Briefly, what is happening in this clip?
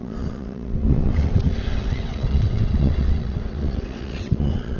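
A steady mechanical hum from an unseen motor.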